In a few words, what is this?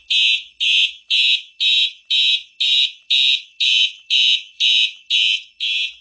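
fire alarm horn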